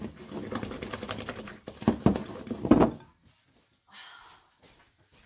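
Wooden spoon stirring and scraping thick cookie dough in a mixing bowl, a busy run of knocks and scrapes that stops about three seconds in, followed by a few faint, brief sounds.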